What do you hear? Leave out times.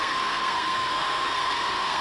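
Bosch GST 10,8 V-LI 10.8-volt cordless jigsaw sawing through white-laminated chipboard: the motor runs at steady speed with a constant whine over the rasp of the reciprocating blade cutting the board.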